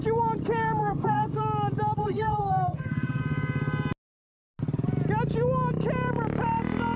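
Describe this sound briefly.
Motorcycle engines heard from the riders' cameras.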